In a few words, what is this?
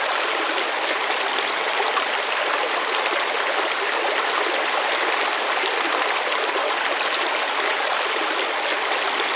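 river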